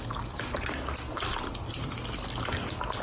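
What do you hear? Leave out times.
Hands squeezing and kneading wet clear slime full of air bubbles: a dense run of wet squelching, clicking and popping.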